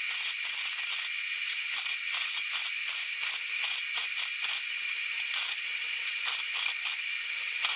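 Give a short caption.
Arc welding on the steel frame of a Honda Big Red 250 ATC: a steady crackling arc made of rapid irregular pops, broken by a few short pauses.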